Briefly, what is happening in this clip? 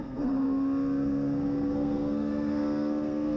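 Swift DB4 race car's Toyota 4A-GE four-cylinder engine at full throttle, heard from on board with loud intake noise.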